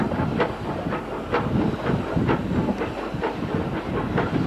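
Steam locomotive running past, with a quick irregular series of metallic clanks from its wheels and running gear over a hiss of steam.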